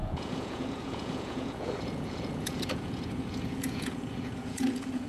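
Cargo bike rolling over paving, tyres hissing, with a low steady hum and a handful of sharp clicks, the loudest about four and a half seconds in.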